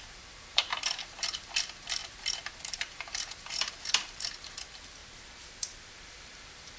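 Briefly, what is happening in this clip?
Ratcheting wrench clicking as it loosens a throttle body bolt.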